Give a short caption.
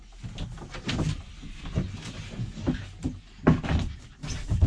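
Irregular knocks and thumps of the van's hinged partition panels being swung round and fixed into place as shower walls.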